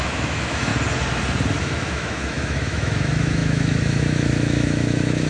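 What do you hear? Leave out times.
Heavy trucks' diesel engines working through a steep hairpin bend, with a small car passing.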